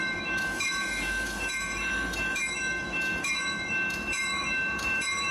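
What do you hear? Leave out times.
NCTD Coaster commuter train, cab car 2307 leading and F40PHM-2C locomotive 2102 at the other end, moving slowly along the platform with a low rumble and steady high ringing tones.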